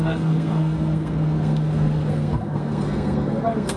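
Cabin noise inside a Boeing 737-800 moving on the ground: its CFM56 engines running steadily with a constant low hum. Background passenger voices, with a sharp click near the end.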